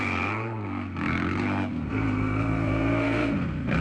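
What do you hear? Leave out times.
Harley-Davidson motorcycle's V-twin engine idling steadily.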